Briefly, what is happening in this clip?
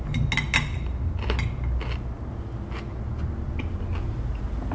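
A person eating at a table: chewing.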